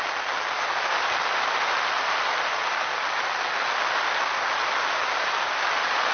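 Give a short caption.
Steady rain falling.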